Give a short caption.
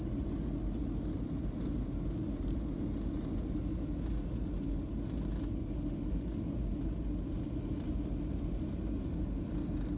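Steady low rumble of a jet airliner's cabin noise, heard from a window seat during the descent to land.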